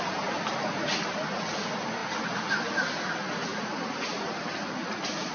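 Steady high-pitched insect drone, like crickets, over a soft background hiss, with a few faint clicks and three quick, faint chirps about halfway through.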